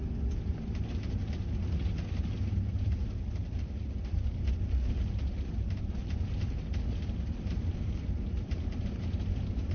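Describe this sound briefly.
Steady low engine and road rumble inside a moving coach bus's cabin.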